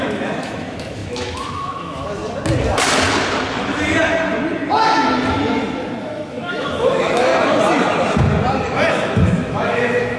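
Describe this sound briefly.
Players' voices calling and talking in an echoing sports hall.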